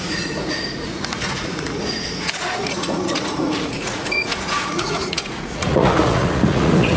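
Meal-ticket vending machine clicking and whirring as it issues a ticket. About five and a half seconds in, a knock is followed by louder background noise.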